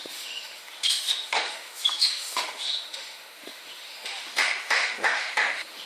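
Tennis being played on an outdoor hard court: a few sharp racket-on-ball hits, mixed with many short, high squeaks.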